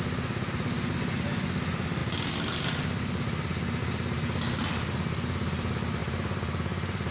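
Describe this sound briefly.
Go-kart engine running continuously under load.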